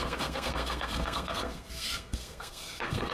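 Quick back-and-forth cutting strokes of a small finger plane shaving the arched maple guitar top, easing off about two seconds in and then resuming more strongly.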